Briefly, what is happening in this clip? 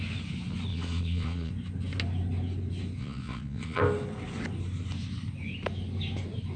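Chickens clucking faintly over a steady low hum.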